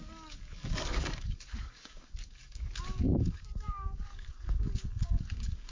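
Voices and short wavering animal calls, with a steady low rumble of wind or handling noise and a loud low thump about two and a half seconds in.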